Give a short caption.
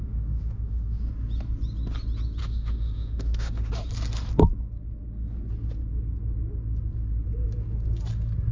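Outdoor ambience.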